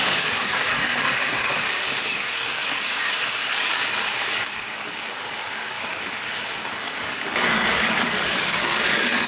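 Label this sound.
model train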